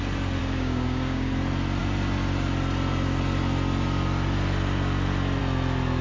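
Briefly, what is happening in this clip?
An engine running steadily under way, its pitch wavering slightly up and down, over a continuous rush of noise.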